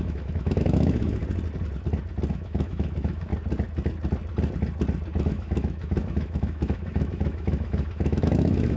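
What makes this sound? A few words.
motorcycle exhaust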